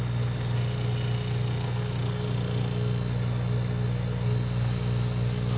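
Homemade froth flotation cell running: its stirrer motor and air pump give a steady low hum over a faint even hiss, while air is fed into the spinning ore slurry to raise a froth.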